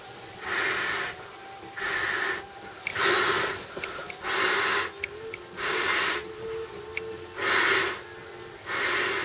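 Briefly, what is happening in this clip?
Person inflating an Intex air bed by mouth at its valve.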